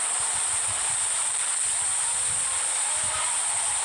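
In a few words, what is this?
hiss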